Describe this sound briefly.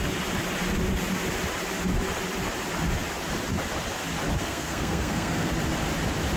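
Hurricane eyewall wind and driving rain: a loud, dense, steady rush of wind-blown rain, with gusts buffeting the microphone in irregular low thumps and swelling louder now and then.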